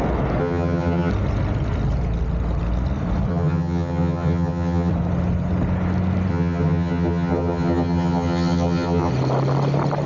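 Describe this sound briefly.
An engine running while under way.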